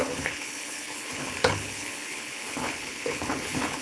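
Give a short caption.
Cabbage and meat frying in a metal pan, sizzling steadily while a utensil stirs through it, with a few sharp clicks against the pan.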